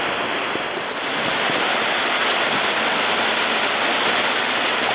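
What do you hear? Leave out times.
Small waves breaking and washing up a flat sandy beach.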